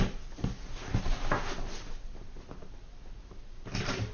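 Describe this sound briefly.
A few light knocks and handling sounds.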